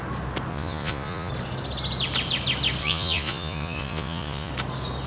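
Outdoor ambience with a low steady hum, over which a songbird sings one quick run of about a dozen chirps, from about one and a half seconds in to about three and a half. A few faint sharp ticks are scattered through it.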